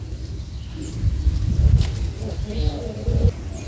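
A bird's faint low call, about three seconds in, over soft low bumps and rustling from the phone being carried through the garden plants.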